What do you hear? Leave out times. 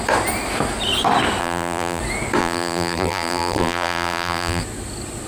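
Tennis ball struck by racquets during a serve and rallies.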